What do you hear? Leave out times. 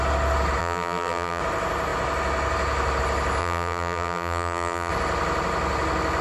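A MaxxForce DT turbo diesel in an International 7300 truck runs steadily, driving the Terex digger derrick's hydraulics as the boom is lowered and retracted.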